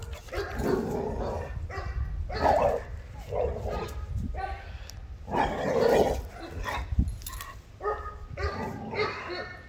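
American pit bull terrier puppy barking over and over in short bursts, about one a second, at a coyote it has spotted.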